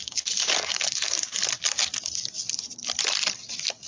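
Foil wrapper of a basketball trading-card pack crinkling and crackling as it is handled and torn open.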